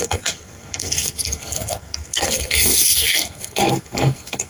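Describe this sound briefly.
Tape that holds brake cables to a bicycle drop handlebar being peeled and pulled away, in short, intermittent bursts of tearing and crinkling with small handling clicks.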